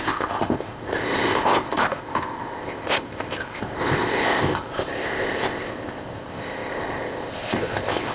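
Thin flattened tin-can sheet metal being handled against a tin can and marked with a felt-tip pen: scratchy rustling with a few sharp clicks and taps spread through.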